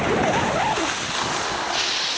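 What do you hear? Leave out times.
Wind rushing over a helmet-mounted camera's microphone while skiing downhill, with the skis hissing and scraping over packed snow, swelling and easing with each turn.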